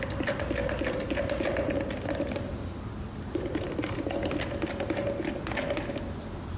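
A thin clear plastic epoxy mixing cup is flexed and squeezed in gloved hands, giving rapid crackling clicks. There is a short pause about two and a half seconds in, and the clicks thin out near the end.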